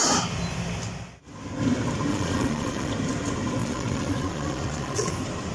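A pot simmering on an induction hob, a steady bubbling hiss, with a brief metallic clatter at the start as the stainless lid is handled. The sound cuts out for a moment about one and a half seconds in.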